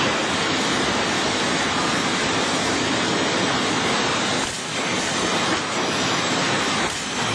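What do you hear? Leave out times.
Sawmill machinery running: a loud, steady roar of mill noise with a few short dips in level.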